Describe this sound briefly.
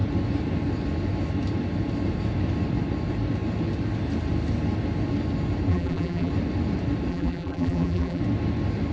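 KiHa 47 diesel railcar's engine idling steadily while the railcar stands at a station.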